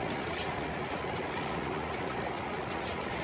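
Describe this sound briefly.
Steady road and engine noise heard inside the cabin of a moving vehicle, with a few light knocks and rattles.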